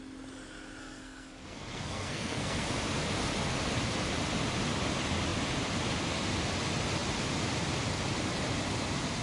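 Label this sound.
waterfall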